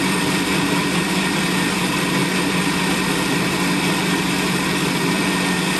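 Electric countertop blender running steadily at full speed, blending milk, banana and yogurt into a lassi, with a constant motor hum.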